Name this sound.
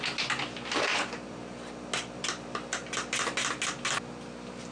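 spoon and bowl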